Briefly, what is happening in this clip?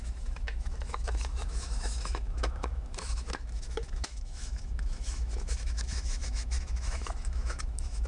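Small parts being handled and fitted by hand: laser-cut wooden discs and a wooden dowel knocking, clicking and rubbing together in an irregular run of light taps, over a steady low hum.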